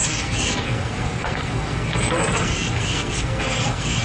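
Birds chirping faintly in short calls, twice, over a quiet steady outdoor background.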